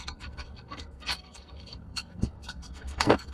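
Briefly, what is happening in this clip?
Small metal hardware being handled at a winch on a steel stand base: a run of irregular small clicks and scrapes.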